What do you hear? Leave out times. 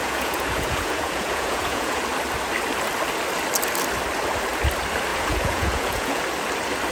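A shallow stream running steadily over rocks.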